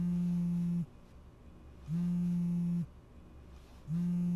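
Smartphone lying on a wooden desk buzzing with an incoming call: three buzzes of about a second each, one every two seconds, the last cut short as the call is picked up.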